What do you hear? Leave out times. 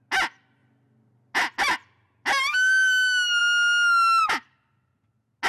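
Hand-held coyote call blown by mouth, imitating coyote vocalizations: a rising-and-falling yelp, a few short yips.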